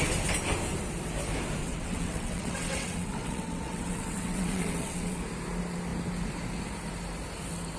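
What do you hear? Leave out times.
Scania 124G 400's six-cylinder diesel engine running under load as it hauls a lowbed trailer past at close range, with tyre and road noise from other traffic.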